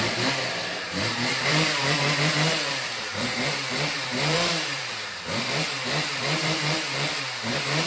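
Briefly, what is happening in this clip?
Husqvarna 3120 XP two-stroke chainsaw running and revved in repeated short throttle blips, each a rising and falling whine, the throttle now answering after a new throttle cable.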